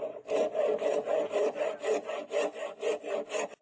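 Hacksaw cutting a hardwood handle block held in a vise, rasping back and forth at about four strokes a second, with a brief pause just before the end.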